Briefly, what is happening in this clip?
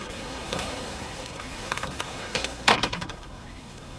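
Power wheelchair drive motors whining steadily as the chair manoeuvres in a van doorway.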